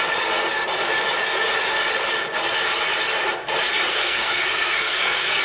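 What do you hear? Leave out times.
The cut rim of a green glass bottle being ground in circles on plate glass with wet silicon carbide grit.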